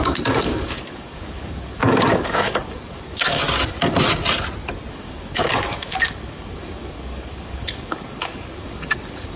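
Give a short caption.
Thick freezer frost being scraped: crisp crunching scrapes.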